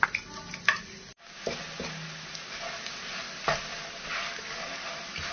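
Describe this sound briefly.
Dried anchovies are scraped from a plastic bowl into hot oil with a wooden spatula, giving a few sharp knocks.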